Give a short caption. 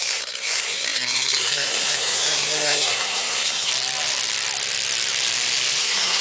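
Demolition-derby compact cars' engines revving hard, rising and falling in pitch again and again, over a steady wash of crowd noise from the grandstand.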